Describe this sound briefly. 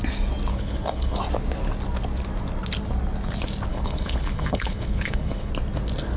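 Eating by hand: wet chewing and lip smacks with many short sharp clicks, and fingers squishing rice and curry on a steel plate, over a faint steady low hum.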